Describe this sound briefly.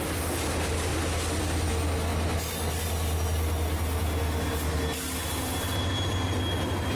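Freight train passing close by.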